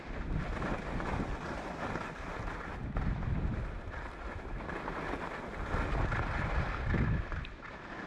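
Wind buffeting the microphone of a helmet-mounted camera in low, rumbling gusts that swell and fade every second or two. Under it, a steady hiss of skis scraping over chopped, packed snow.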